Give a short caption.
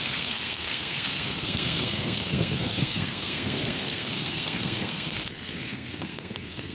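Wood fire burning in open flames, with a steady hiss and dense crackling.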